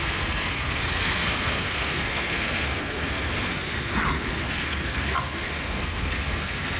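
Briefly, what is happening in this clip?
Heavy tropical rain pouring down steadily, with water running off a roof edge.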